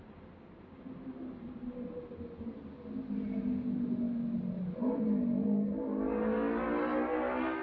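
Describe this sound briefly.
Road traffic from a car driving among motorbikes: a steady engine hum.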